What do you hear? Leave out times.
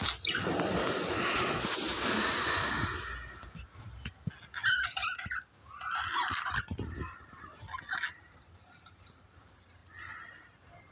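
Pet budgerigars chirping and squeaking in short, repeated bursts.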